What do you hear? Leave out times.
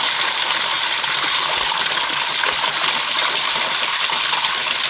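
Steady splash and rush of running water in a pool.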